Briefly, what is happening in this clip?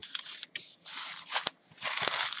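Trading-card pack wrappers being torn open and crinkled as the cards are pulled out.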